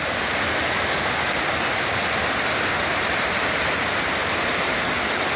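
Steady rush of water from a waterfall and shallow rapids pouring over flat rock, an even, unbroken noise.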